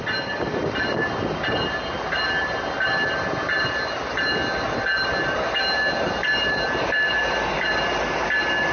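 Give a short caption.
Freight train diesel locomotives, led by a BNSF GE ET44C4, rolling slowly past with a low engine rumble that grows louder as the units come alongside. A bell rings in steady repeated strokes over the rumble.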